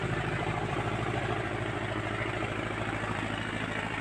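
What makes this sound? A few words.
engine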